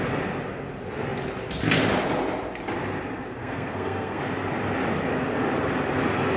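A closet door being opened, with a sharp knock about one and a half seconds in, over steady background noise.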